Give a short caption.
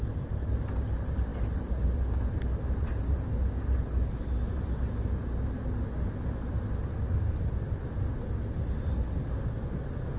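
Steady low rumble of an Amtrak California Zephyr passenger car rolling along the track, heard from inside the car.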